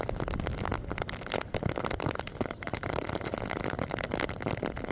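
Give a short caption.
Heavy rain striking the camera and boat as a dense, irregular mass of drops, over the low steady running of a longtail boat's engine under way.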